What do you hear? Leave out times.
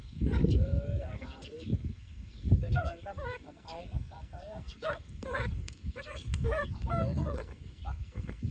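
Baby macaque crying in short, high-pitched whimpering calls, repeated over and over, with a low rumble underneath.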